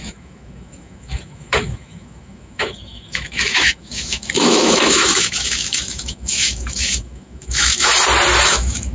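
Large plastic diffuser sheet from an LCD TV's backlight being lifted and flexed by hand, rustling and rubbing against the frame. It makes scattered light clicks and two longer scraping rustles, the louder one near the end.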